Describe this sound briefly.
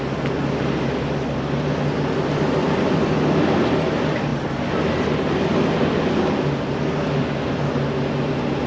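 Jeep Wrangler TJ engine running steadily at low speed as it crawls down a rocky four-wheel-drive trail.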